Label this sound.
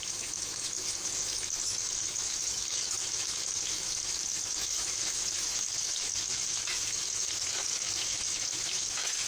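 frying onions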